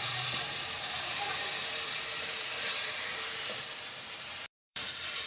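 Minced meat (keema) sizzling in a non-stick wok as it is stirred with a spatula and its remaining water cooks off. The sizzle drops out briefly about four and a half seconds in.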